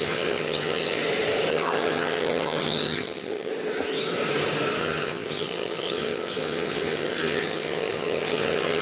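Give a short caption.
1/10-scale rear-wheel-drive RC drift cars sliding on a smooth track: hard drift tyres scraping and hissing, with the electric motors whining up and down in pitch as the throttle is worked. A steady hum runs underneath.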